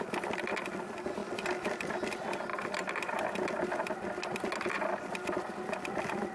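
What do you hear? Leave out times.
Bicycle rattling and clicking as it is ridden, a fast, uneven run of small mechanical ticks over a steady hum.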